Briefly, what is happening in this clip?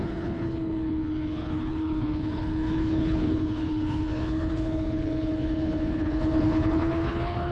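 Sport bike engine running at sustained high revs, its pitch drifting slowly up and down with the throttle, over a steady rush of wind noise.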